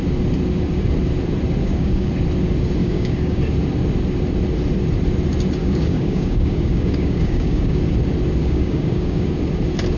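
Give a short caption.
Cabin noise of an Airbus A321 taxiing onto the runway: a steady low rumble.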